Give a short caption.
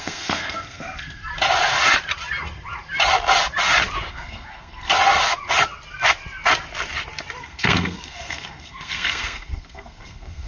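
Chickens clucking and squawking in short calls, with a few sharp knocks.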